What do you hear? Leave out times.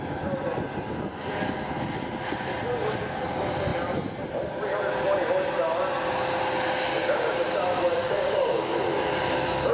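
A 2010 Shelby GT500's supercharged V8 revving as the car drifts, its tires squealing.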